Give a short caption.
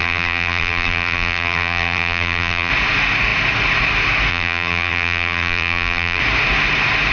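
Motorcycle cruising at a steady speed: engine and wind noise blend into one even rush that holds steady, with no change in speed or gear.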